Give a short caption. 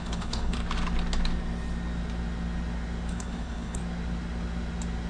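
Computer keyboard typing.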